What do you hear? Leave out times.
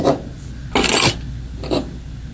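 Cast metal miniatures clinking and clattering against one another and a clear plastic blister tray as they are handled and packed in.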